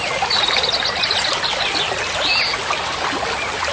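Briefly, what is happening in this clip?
Steady trickling stream water with a small bird singing over it.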